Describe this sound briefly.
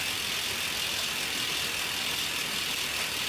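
Bicycle rear hub freewheeling with the cassette held still: the freehub pawls make an even, high-pitched ticking buzz that fades slightly as the wheel slows down.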